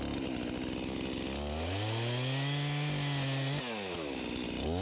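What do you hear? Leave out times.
Stihl MS 362 two-stroke chainsaw bucking a felled log.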